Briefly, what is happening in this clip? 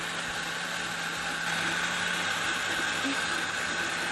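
Small electric kitchen appliance motor running steadily, a constant whirring hum.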